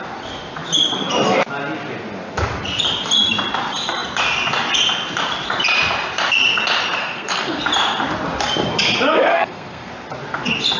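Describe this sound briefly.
Table tennis rallies: the ball clicking in quick runs off rackets and table. Short voice outbursts come between points.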